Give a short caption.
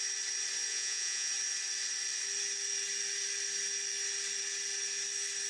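Milling machine running with a steady whine as a 2 mm end mill cuts a screwdriver slot in the head of a small screw.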